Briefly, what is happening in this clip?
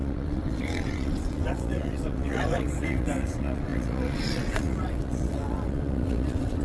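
Steady engine drone and road noise heard inside a moving bus, with faint voices of passengers in the background.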